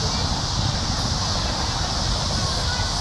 Burning Bush Park Cicada Swarm
Cicada in the suburbs of Chicago, swarming. Summer 2011. Mt. Prospect, IL, insects, park, soccer game, cars, traffic
23 August 2011, ~07:00